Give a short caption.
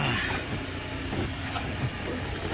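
Handling noise under a car dashboard.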